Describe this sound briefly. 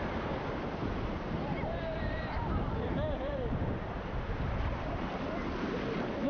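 Ocean surf washing and breaking around the legs in shallow water, a steady rushing, with wind on the microphone.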